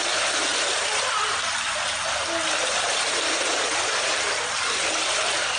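Swimming pool water trickling and lightly splashing steadily, stirred by a baby and an adult moving in the water at the pool wall.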